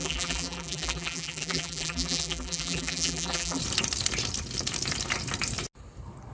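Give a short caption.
Duck fat and juices sizzling and crackling in a cast-iron pan over wood coals: a dense spatter of tiny pops over a steady hiss.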